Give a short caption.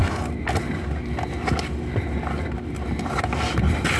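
Wooden spoon scraping and knocking against a clear plastic bowl while thick, dry chocolate chip cookie dough is stirred by hand, with a little water just added to moisten it. An irregular run of scrapes and small clacks.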